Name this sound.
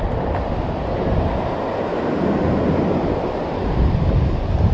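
ocean surf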